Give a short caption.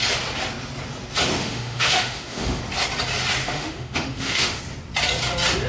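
Metal shovels scraping and digging into sand and soil.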